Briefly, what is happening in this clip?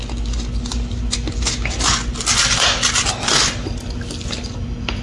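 Crinkling and snapping of a small packet of fishing hooks being handled and opened.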